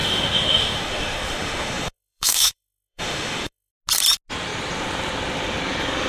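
Roadside traffic noise, broken twice by brief drop-outs of dead silence in the recording. Between the gaps come two short, harsh bursts of hiss, one about a third of the way in and one just past halfway.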